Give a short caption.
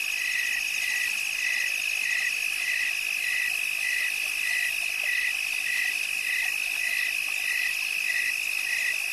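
Night chorus of insects and frogs.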